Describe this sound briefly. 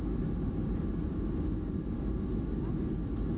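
Cabin noise inside a Boeing 737-300 climbing after takeoff: its CFM56-3 turbofan engines give a steady deep rumble, with a few faint steady tones above it.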